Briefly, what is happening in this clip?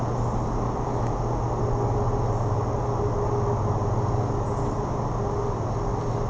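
Steady high-pitched drone of an insect chorus in the woods, unchanging throughout, with a low steady hum underneath.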